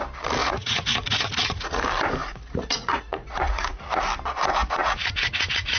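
Chef's knife cutting an onion and then a carrot on a wooden cutting board: crisp crunching cuts and rapid taps of the blade on the board.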